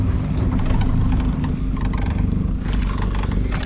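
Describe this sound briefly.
Outboard motor of a small fishing boat running steadily underway, a low even drone, with wind and water rushing past.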